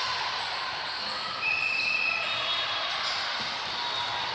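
Busy volleyball-gym ambience in a large echoing hall: a steady hubbub of voices with volleyballs bouncing and being struck, and a brief high squeak about two seconds in.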